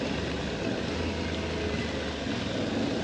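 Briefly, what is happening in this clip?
Adventure motorcycle engine running under load on an off-road trail, its revs repeatedly climbing and dropping as the rider accelerates and rolls off, over a steady rush of wind and tyre noise.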